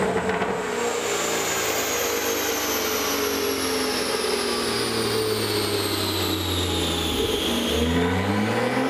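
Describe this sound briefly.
BMW M140i's turbocharged B58 straight-six, through a stainless steel performance exhaust with de-cat downpipe and the exhaust flap closed, revving hard on a chassis dyno.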